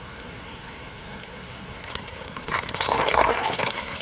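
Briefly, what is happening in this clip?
Water poured from a small plastic cup into a Platypus soft plastic water bottle.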